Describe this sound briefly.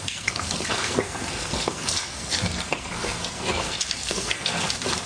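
Close-miked chewing of grilled chicken: a continuous wet crackle of small mouth clicks and smacks, mixed with the rustle of plastic-gloved hands tearing the meat apart.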